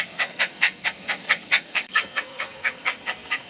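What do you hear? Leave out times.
Steam exhaust chuffs from the DCC sound decoder of a Bachmann Double Fairlie model locomotive.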